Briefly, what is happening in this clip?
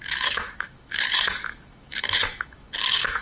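Hook knife scooping shavings from the bowl of a wooden spoon.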